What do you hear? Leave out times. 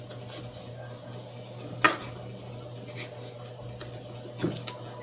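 Handling noise from a small plastic USB/Bluetooth MP3 player module as its wire connector is plugged in and it is fitted into a wooden speaker box.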